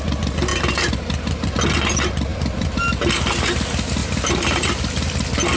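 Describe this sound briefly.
Small single-cylinder diesel engine running steadily, driving a belt-driven water pump.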